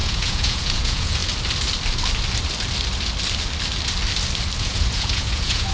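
Rain falling in a storm: a steady hiss of drops with many small taps, over a low, unsteady rumble.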